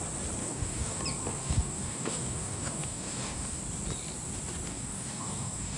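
Outdoor ambience: a steady high-pitched insect drone with a few short, faint bird chirps over a low rumble. A single soft thump about one and a half seconds in.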